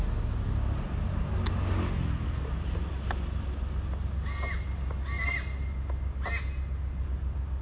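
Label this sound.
bird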